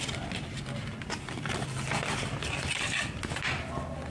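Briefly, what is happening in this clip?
Fold-out paper Shopkins checklist rustling and crinkling as it is unfolded and handled.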